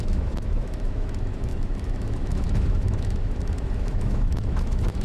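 Steady engine and road noise inside a moving car's cabin: a low rumble with a hiss of tyres on a wet road surface.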